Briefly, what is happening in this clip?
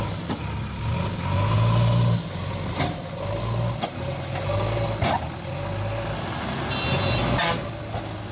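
Heavy diesel engines of a loaded tipper truck stuck in dung and mud and a JCB 3DX backhoe loader running hard and revving up and down under load.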